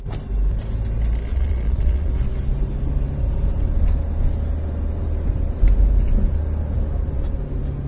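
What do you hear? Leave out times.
Steady low rumble of a car's engine and road noise, heard from inside the cabin while driving.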